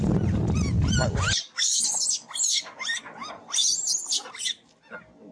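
Monkeys screaming: a rapid run of short, high-pitched squeals that rise and fall in pitch. For the first second and a half they sound over a low rumbling noise that cuts off suddenly.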